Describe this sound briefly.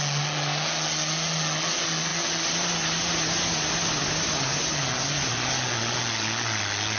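Open-class pulling tractor's engine at full throttle hauling a weight-transfer sled down the track.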